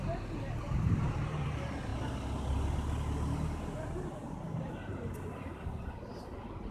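A vehicle engine idling with a low, steady hum that weakens in the second half, over background voices.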